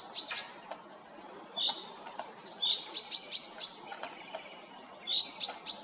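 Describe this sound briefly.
Forest birds calling: many short, high chirps and trills, with a few louder, sharper calls scattered through.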